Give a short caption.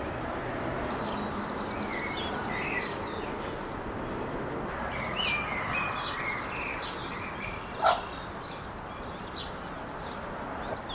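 Small birds chirping on and off over a steady outdoor background.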